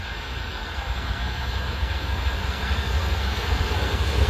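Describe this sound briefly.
DR1AM diesel multiple unit passing through at speed.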